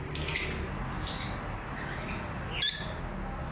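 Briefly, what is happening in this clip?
Peach-faced lovebirds giving short, sharp, high-pitched squawks.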